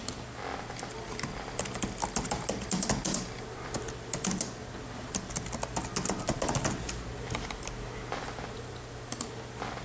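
Typing on a computer keyboard: quick runs of key clicks with short pauses, thinning out to a few single clicks in the last few seconds.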